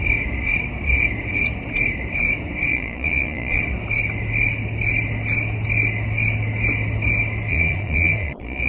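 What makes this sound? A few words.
cricket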